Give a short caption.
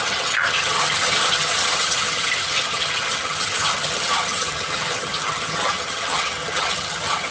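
Ground onion, tomato, ginger and garlic paste frying in hot oil in a nonstick wok, a steady sizzle, with a plastic spatula stirring and scraping the pan in small clicks.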